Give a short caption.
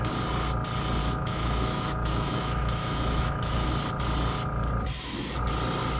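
Airbrush spraying neon orange paint onto a crankbait: a steady hiss of air with a thin whistling tone.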